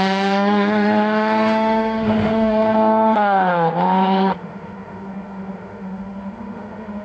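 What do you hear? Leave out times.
Hillclimb race car engines revving hard, the engine note climbing and dropping again and again through the gear changes.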